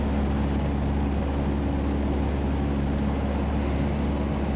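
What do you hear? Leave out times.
Single-engine high-wing light aircraft heard from inside the cabin: the piston engine and propeller drone steadily in level flight, a deep hum with a rushing hiss over it.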